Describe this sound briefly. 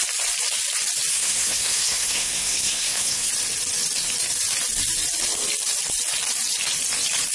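Sliced onions sizzling steadily in hot oil in a kadai, with fine crackles throughout.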